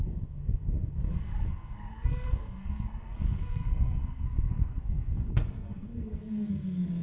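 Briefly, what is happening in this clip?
Rally cars driven hard on a tarmac stage: engines revving up and down through gear changes as they approach and pass.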